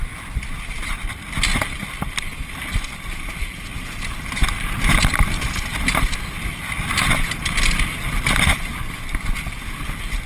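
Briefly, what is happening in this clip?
Xprezo Furax freeride mountain bike descending a rough dirt trail at speed: a steady rush of tyre and trail noise with frequent sharp knocks and clatters as the bike hits bumps.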